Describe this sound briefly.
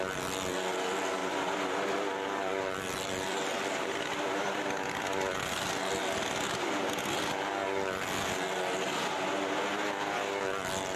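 Motorcycle engine running at steady, sustained revs as it rides round the vertical wooden wall of a well of death, its pitch wavering slightly.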